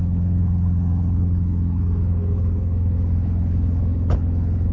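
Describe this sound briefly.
McLaren Artura's twin-turbo V6 idling steadily.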